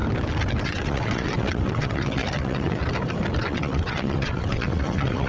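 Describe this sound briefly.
Wind rushing over the microphone together with the Suzuki V-Strom SX 250's single-cylinder engine pulling steadily at highway cruising speed.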